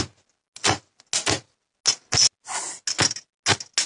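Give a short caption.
Homemade electric arc welder, its rod striking a thick iron piece.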